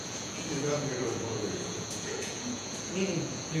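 Crickets trilling steadily at a high pitch, faint, under soft indistinct voices.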